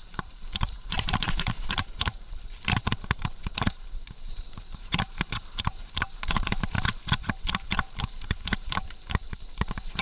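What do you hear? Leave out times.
Mountain bike rattling and clattering as it is ridden fast over a rough dirt trail, a constant run of irregular knocks and jolts over a low rumble.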